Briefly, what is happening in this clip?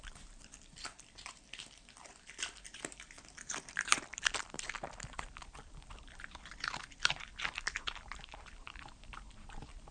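Close-miked dog eating sweet potato, black beans and cheese off a tabletop: chewing and licking, heard as a dense, irregular run of small clicks and crunches.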